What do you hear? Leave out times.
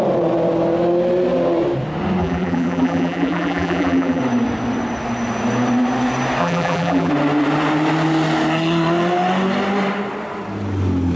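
A series of high-performance car engines revving and accelerating past one after another, the engine note repeatedly rising and falling in pitch.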